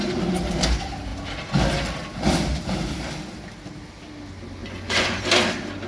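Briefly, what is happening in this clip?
Diesel engine of a scrap-yard material handler running steadily while its orange-peel grapple tears into an armored truck's steel body, with repeated loud metal crunches and bangs coming in clusters.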